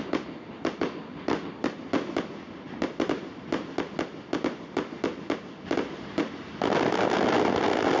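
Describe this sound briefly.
Aerial fireworks.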